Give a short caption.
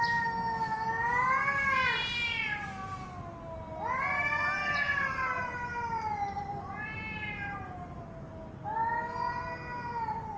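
Domestic cats yowling at each other in an aggressive standoff: a run of long, drawn-out yowls that waver up and down in pitch, with short pauses between them. This is the warning yowl of a territorial face-off that comes before a fight.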